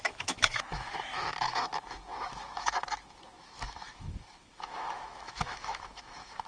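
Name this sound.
camera handling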